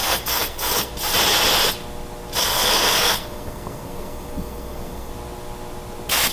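Aerosol can of canned smoke test spray hissing at a smoke detector: a quick run of short bursts, two longer sprays of under a second each around one and a half and three seconds in, then more quick short bursts near the end.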